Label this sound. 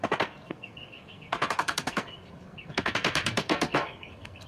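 impact driver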